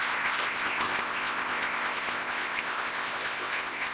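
A large concert audience applauding, a dense, steady sound of many hands clapping.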